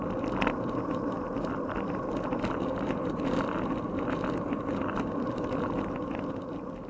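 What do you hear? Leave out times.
Road bike riding on a wet road, heard through an action camera's sealed waterproof housing: a steady muffled rumble of wind and tyres with scattered clicks and taps.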